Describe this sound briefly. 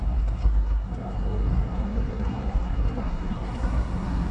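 Steady low wind rumble on the helmet or handlebar camera's microphone and road noise from a ride on an early-1970s Peugeot UJ-10 ten-speed bicycle.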